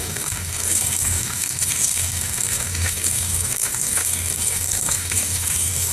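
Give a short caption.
Pond water trickling and lightly splashing as a net full of small koi is lowered and emptied into the water.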